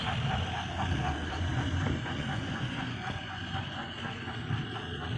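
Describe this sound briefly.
Battery-powered Thomas Trackmaster toy engine running on plastic track: its motor and gears whirring with a rapid, even clatter of wheels over the track.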